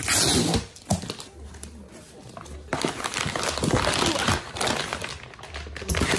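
Crinkling and rustling of handled packaging, in irregular bursts with a few sharp clicks.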